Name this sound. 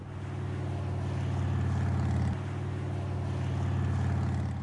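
vehicle engine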